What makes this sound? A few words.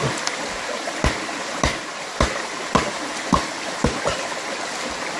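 bamboo tube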